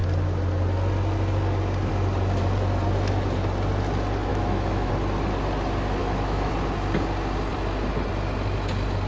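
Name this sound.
track loader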